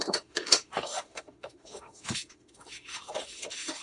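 Sheets of card and paper being handled and shifted about on a craft mat: a run of short scrapes, rustles and light taps.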